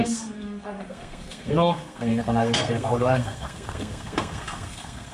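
A large pot of soup boiling hard on a gas stove, a steady bubbling hiss, with a man's voice breaking in a few times.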